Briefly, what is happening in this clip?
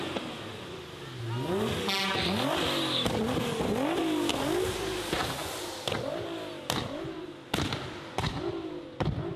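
Nissan GT-R R35's twin-turbo V6 through a full Akrapovic exhaust, blipped again and again with each rev climbing and dropping away.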